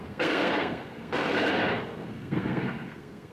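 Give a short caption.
Battle gunfire on a 1950s film soundtrack: a steady run of rifle shots.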